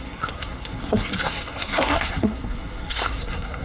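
A hooked fish thrashing and splashing at the water's surface in several irregular bursts as it is reeled in toward a canoe.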